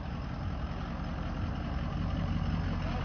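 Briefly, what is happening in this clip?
Lifted Ford F-250 pickup's engine running at idle, a loud, steady deep rumble that builds slightly.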